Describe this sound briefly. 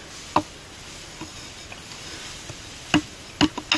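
Large knife blade chopping into a thin green bamboo stick laid on a bamboo log.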